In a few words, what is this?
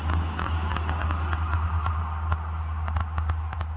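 engine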